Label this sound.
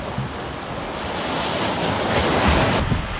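ocean waves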